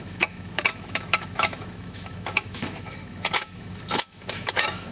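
Steel clutch plates clinking against one another and the aluminium transmission case as a new steel is worked into the low-reverse clutch pack of a Chrysler 42RLE: about a dozen irregular light metallic clicks and taps.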